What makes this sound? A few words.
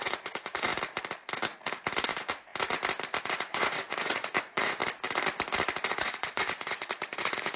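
firecrackers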